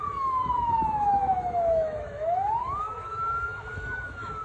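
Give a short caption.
Siren of the convoy wailing: each cycle rises quickly.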